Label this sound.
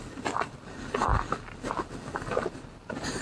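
footsteps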